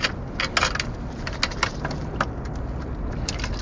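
Irregular sharp clicks and taps from a freshly hooked herring and the fishing rod shifting on the jetty rocks, over a steady low rumble of wind and surf.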